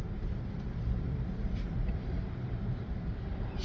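Steady low road and engine rumble heard inside a car cabin while driving at highway speed, with a short hiss near the end.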